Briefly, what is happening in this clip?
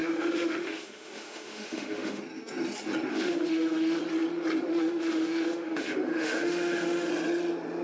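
Handheld immersion blender running in a glass jug, chopping chunks of watermelon and boiled beetroot into juice.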